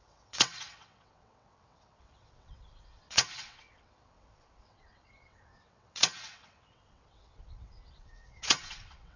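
Five shots from a Huntsman FAC air rifle, each a sharp crack with a short tail, spaced about two and a half seconds apart.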